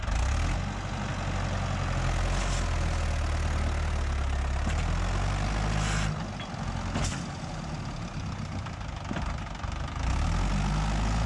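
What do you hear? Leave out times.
Mahindra 585 XP tractor's four-cylinder diesel engine working under load as it pulls a loaded trolley.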